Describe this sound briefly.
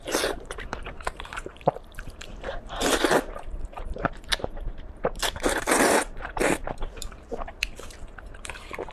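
Close-miked eating of sesame oil fire noodles.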